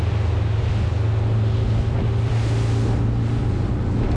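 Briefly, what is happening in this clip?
Small motorboat's engine running steadily under way, with its hull rushing through choppy river water and wind buffeting the microphone.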